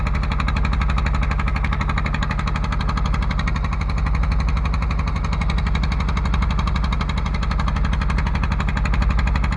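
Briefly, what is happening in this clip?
Wooden fishing boat's engine running steadily as the boat is underway, an even, rapid chugging with no change in speed.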